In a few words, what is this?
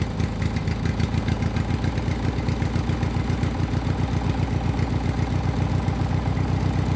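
engine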